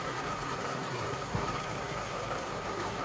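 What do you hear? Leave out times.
Kohler Courage single-cylinder engine on a riding lawn mower running steadily just after starting, with a steady high whine over the engine note. Its valves have just been reset to clearance, and it runs smoothly with no odd valve noise.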